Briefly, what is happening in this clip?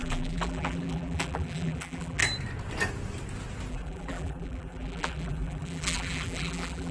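Tennis racket being strung on a stringing machine: string pulled through the frame and clamps handled, making light clicks, taps and a rustle of sliding string.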